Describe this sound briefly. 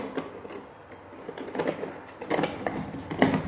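Hand pulling and rattling loose wires in a wall electrical box.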